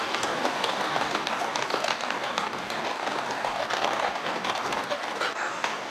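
Steady crackling, hissing street noise heard while walking a city sidewalk, full of small clicks. A faint high tone comes in near the end.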